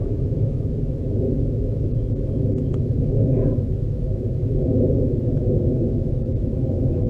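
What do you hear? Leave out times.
Boat motor running steadily with a low, even drone.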